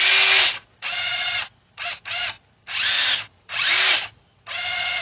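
Ridgid brushless cordless impact wrench run in seven short bursts on a car's lug nuts, each about half a second or less, its motor whine rising in pitch as each burst starts.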